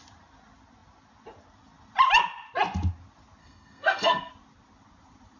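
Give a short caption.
Siberian husky puppy barking at a half lime it has just tasted: one softer bark with falling pitch.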